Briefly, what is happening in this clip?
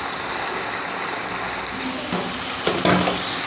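Pot-shaped samosas deep-frying in hot oil in a steel pan.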